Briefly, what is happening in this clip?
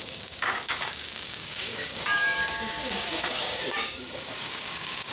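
Fish and greens sizzling on a steel teppanyaki griddle.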